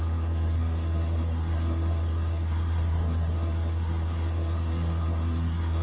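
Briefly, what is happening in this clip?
Cessna 172's piston engine and propeller running at steady power, heard from inside the cabin as the plane rolls down the runway and climbs out. A loud, even drone with no change in pitch.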